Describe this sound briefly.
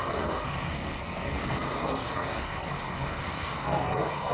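High-pressure wand of a self-serve car wash spraying water onto a pickup's bodywork: a loud, steady hiss with a low hum underneath.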